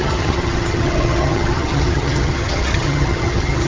Hortus Botanicus, Leiden.
Hisses and drops of the moisturising system in the Hortus Leiden.
Zoom H2 recorder with SP-TFB-2 binaural microphones.